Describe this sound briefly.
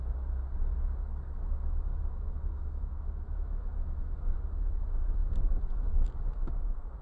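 Jeep driving slowly over gravel.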